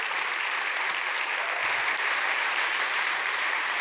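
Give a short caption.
Audience applauding steadily, the clapping starting just after the speaker's closing words.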